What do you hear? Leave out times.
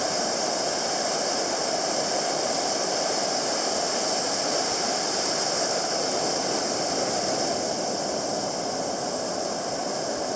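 Steady rush of breaking ocean surf and whitewater washing up the beach.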